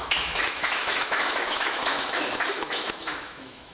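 Audience applauding, dense clapping that starts at once and fades out near the end.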